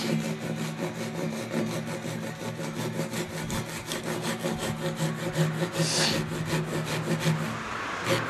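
Japanese hand saw cutting down into the end grain of a timber beam with rapid, even strokes, the teeth rasping through the wood, while a kanawa-tsugi scarf joint is being cut by hand.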